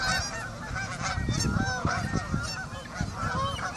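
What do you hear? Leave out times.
A large flock of geese honking, many calls overlapping in a continuous chorus.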